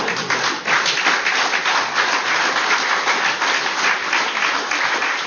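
Audience applauding, the clapping growing louder about half a second in.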